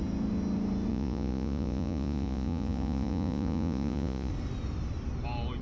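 Pickup truck engine pulling hard under heavy throttle, heard from inside the cab as a loud drone at one steady pitch that drops away about four seconds in, as the throttle is let off.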